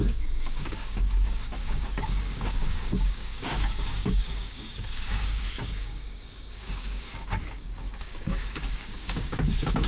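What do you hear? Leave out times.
Insects trilling steadily outside, under irregular handling noise inside a small wooden cabin.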